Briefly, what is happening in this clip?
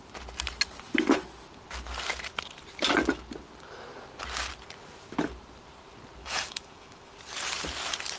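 Split firewood logs being set down one after another on the metal top of a wood stove and on the sticks already lying there.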